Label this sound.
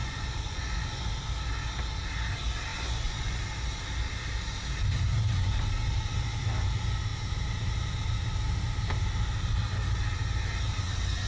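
heat gun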